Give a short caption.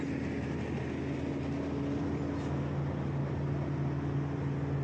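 Shantui SD16 crawler bulldozer's diesel engine running steadily as the machine works through mud.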